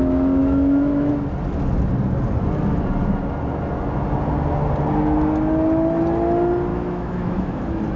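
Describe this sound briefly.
Porsche 997.2 GT3 RS flat-six with a Manthey racing exhaust, heard from inside the cabin at speed. It repeatedly revs up in rising pitch and drops back at manual gear changes, over steady road noise.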